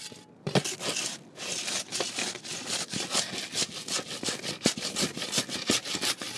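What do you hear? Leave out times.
Rapid, repeated scraping strokes on a hard, rough surface.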